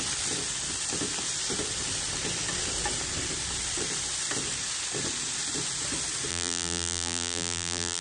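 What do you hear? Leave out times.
Snail meat stir-frying in hot lard over high heat: a steady sizzle, with irregular scraping strokes as it is stirred in the pan.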